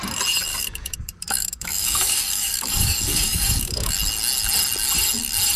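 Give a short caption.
A large spinning reel clicking and whirring under heavy load as line is cranked in and the drag gives line to a big cobia pulling hard.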